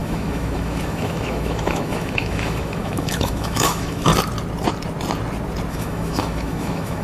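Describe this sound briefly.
A person chewing McDonald's French fries close to a clip-on microphone.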